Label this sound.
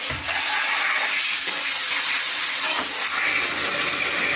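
hose spray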